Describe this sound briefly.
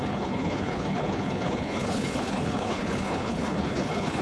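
Steady machinery noise of a powder coating line, the overhead conveyor and plant running at an even level with a few faint steady tones.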